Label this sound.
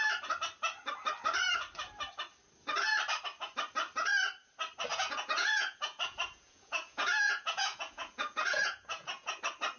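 chicken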